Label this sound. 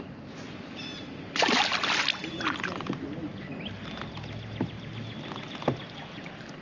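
fish splash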